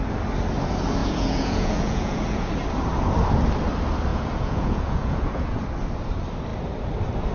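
Steady city road traffic: cars and other vehicles running along a busy street.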